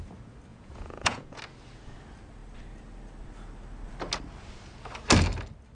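A wooden hotel-room door being opened and closed: sharp latch clicks about a second in and again around four seconds in, then the door shutting with a thud about five and a half seconds in, the loudest sound.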